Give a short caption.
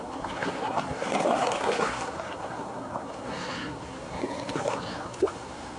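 Shallow seawater splashing and sloshing as a hooked sea bass is played and brought to hand at the angler's wading feet.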